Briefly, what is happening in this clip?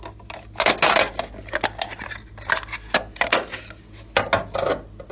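Hands stretching, pulling and squishing sticky slime, with soft tearing and crinkling sounds.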